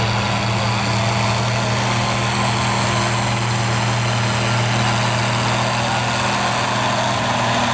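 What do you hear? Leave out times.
Turbocharged International Harvester pulling tractor's diesel engine running flat out under load as it drags a weight-transfer sled.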